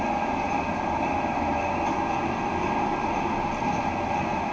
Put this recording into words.
a more recently built guardrail, separating the actively used parking lot from the abandoned riverside space and stairs. recorded with contact microphones. all recordings on this spot were made within a few square meters' radius.